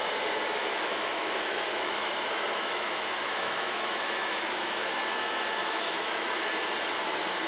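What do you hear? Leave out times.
LL-302 robot vacuum cleaner running as it drives across the floor: the steady, even noise of its suction fan and brushes, with a few faint steady tones in it.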